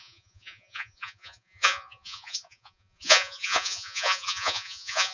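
Hands scooping water from a bucket and splashing it onto a face to rinse off face wash. Scattered small splashes and drips at first, one louder splash about one and a half seconds in, then quick repeated splashing through the second half.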